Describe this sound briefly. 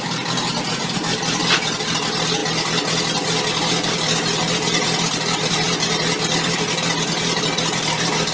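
Sterndrive engine of a 2002 Four Winns 248 Vista cruiser running steadily on a garden hose with the drive in gear on the trailer. The stainless propeller spins in the air and throws off water.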